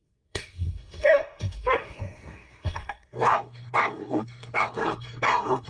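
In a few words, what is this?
dog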